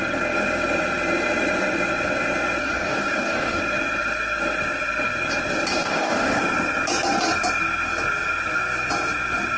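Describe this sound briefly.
Propane wok burner running with a steady roar and hiss under a carbon steel wok.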